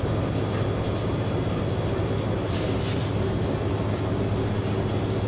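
A steady low mechanical drone, like kitchen machinery or ventilation running, with a short hiss about two and a half seconds in.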